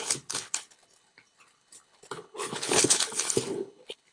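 Plastic wrapping crinkling as a plastic-wrapped packet of cotton pads is handled and lifted out of a box lined with bubble wrap. It comes in two bouts, the second, about two seconds in, the louder.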